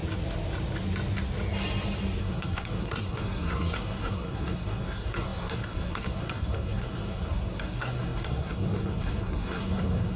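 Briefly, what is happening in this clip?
Small screwdriver loosening the screws that hold a laptop's copper heat sink to the motherboard: light, irregular clicks and ticks of metal on metal, over a steady low hum.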